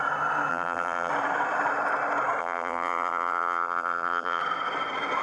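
O gauge model Class 40 diesel locomotive with a Loksound XL v4.0 DCC sound decoder running past, its speaker playing a diesel engine sound. The deep engine hum fades about half a second in as the model moves away, leaving a steady whirring and rumble of wheels on the track.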